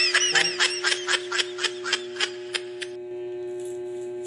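A rapid, high-pitched giggle of short notes, about five or six a second, trailing off about three seconds in, over a steady low background tone.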